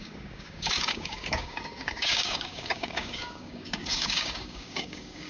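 Irregular handling noise: a few short scrapes with scattered clinks and knocks between them, over a low rumble.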